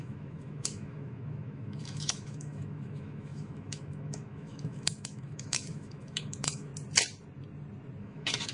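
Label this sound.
plastic film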